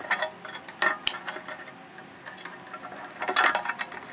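Light clicks and clinks from hands working the belts and stepped pulleys under the open belt cover of a Ryobi bench drill press, some with a brief metallic ring. There are a few scattered taps early on and a busier cluster about three and a half seconds in.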